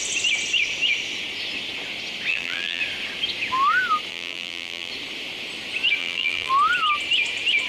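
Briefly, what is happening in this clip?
Birds calling in woodland: a busy chorus of chirps and trills.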